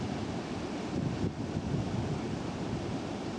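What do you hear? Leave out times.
Steady rushing of water flowing through open treatment basins and over their weirs, with wind buffeting the microphone in an uneven low rumble.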